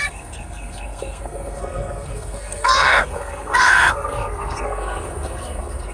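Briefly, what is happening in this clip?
A flock of crows cawing.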